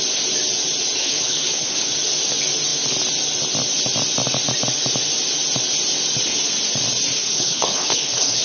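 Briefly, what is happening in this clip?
Grohe Rainshower 27195000 overhead shower head running.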